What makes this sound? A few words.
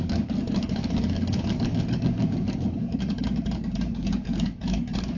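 car engine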